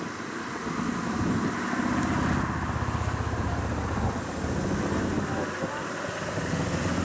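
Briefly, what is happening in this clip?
Road traffic: a motor vehicle engine running steadily close by, with cars, a motorcycle and a small lorry driving past.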